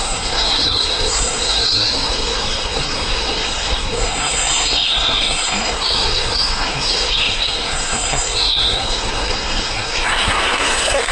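Small birds chirping: many short, high-pitched calls over a steady outdoor hiss. About ten seconds in, the chirps give way to a louder, rougher hiss.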